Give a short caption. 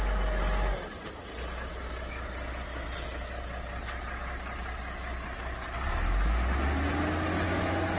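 Shantui bulldozer's diesel engine working under load, its pitch sagging.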